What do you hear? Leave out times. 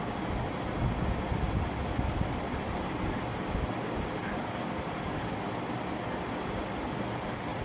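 Steady low rumbling background noise, with no sudden events.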